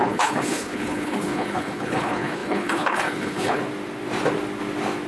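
Scattered light clicks and taps of small plastic servo parts being handled by hand as an O-ring is fitted back into a Hitec HS-805BB servo, over a steady low hum.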